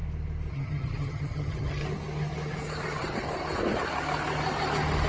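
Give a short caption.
A 2004.5 Dodge Ram 2500's 5.9-litre Cummins inline-six turbo diesel idling steadily, first heard from inside the cab.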